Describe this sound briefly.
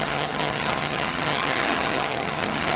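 Grass chaff cutter driven by a 6.5 hp petrol engine, running steadily at high speed.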